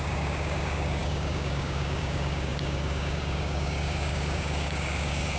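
Whitewater rushing down a rocky waterfall: a steady, unbroken rush of noise over a low steady hum.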